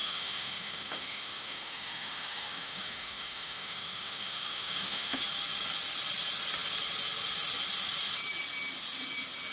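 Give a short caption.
Sawmill machinery running with a steady high-pitched hiss, with a few faint ticks.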